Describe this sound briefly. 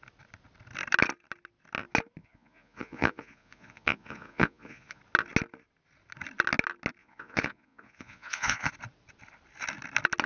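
Irregular clicking, knocking and scraping picked up by a GoPro in its waterproof housing underwater.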